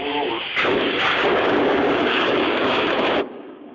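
A submarine diesel engine being started: a very loud, even rush of noise begins abruptly about a second in, lasts under three seconds and cuts off suddenly, leaving a much quieter steady hum.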